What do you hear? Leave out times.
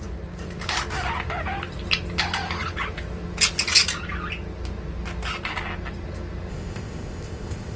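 A pair of budgerigars chirping and chattering in short bursts while courting, over a steady low hum.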